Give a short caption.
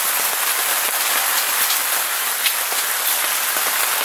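Heavy rain falling steadily on a tent, an even hiss with a few sharper single drops now and then.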